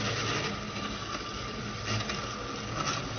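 LEGO City freight train's battery-powered motor running with a faint steady whine as it hauls 18 cars, with light irregular clicks of plastic wheels rolling over the track.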